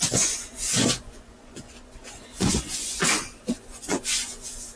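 A few soft, irregular knocks and rustles of handling, the loudest a thump about two and a half seconds in, over a faint steady low hum.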